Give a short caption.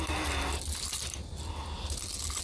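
Fishing pliers and a hard-bodied lure clicking and scraping as the lure is worked free from a fish's mouth, in a few irregular bursts, over a steady low rumble.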